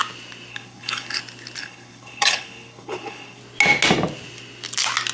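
Eggs being cracked against the rim of a glazed stoneware mixing bowl: scattered light taps and clicks of shell on pottery, with a louder sharp crack just before three and a half seconds in.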